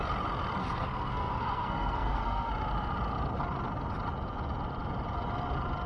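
Electric RC monster truck driving on pavement: its motor and gears whine with a pitch that wavers and dips as the speed changes, over a steady rumble of tyres on the concrete, heard from the camera mounted on the truck.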